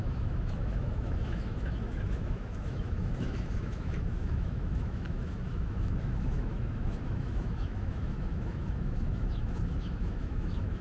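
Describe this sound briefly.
Steady road-traffic rumble, with small birds chirping now and then.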